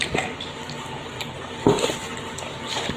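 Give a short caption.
Scattered small clicks and knocks from handling a steel bowl of grapes and a clear plastic cup of peanuts.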